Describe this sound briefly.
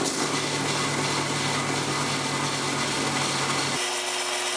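A wooden block rubbed by hand on sandpaper laid flat on a board, in long stretches and bursts of short strokes with pauses between.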